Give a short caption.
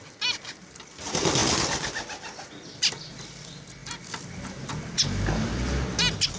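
Zebra finch in a wire cage: scattered wing flutters and small clicks of the bird hopping on the wire and plastic, with a few short high chirps.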